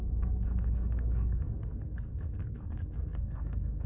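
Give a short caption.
Mini goldendoodle puppy licking whipped cream out of a small paper cup: a quick, irregular run of wet licks and lapping clicks.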